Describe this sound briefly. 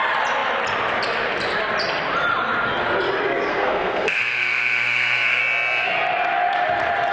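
Gym basketball game noise, with a ball bouncing, short sneaker squeaks and crowd voices.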